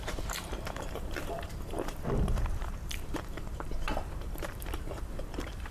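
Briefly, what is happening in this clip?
A person chewing and biting, with scattered crisp crunches, while eating fried galunggong (round scad) with rice.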